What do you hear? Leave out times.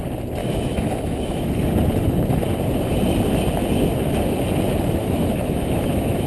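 Mountain bike rolling along a rough dirt-and-stone trail: tyres rumbling and crunching over loose rocks and the bike rattling, mixed with wind buffeting the action-camera microphone.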